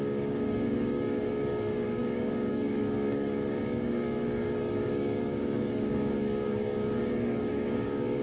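Jet airliner cabin noise from a four-engine jet in flight: a steady engine drone and rush of air, with a hum of several steady engine tones.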